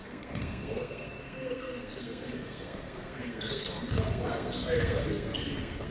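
A basketball bouncing on a hardwood court a few times, the strongest bounces about three and a half and four and a half seconds in, in a large echoing hall with voices in the background.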